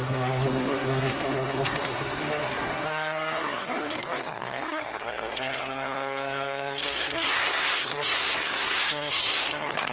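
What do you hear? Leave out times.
Motorcycle engine accelerating through the gears.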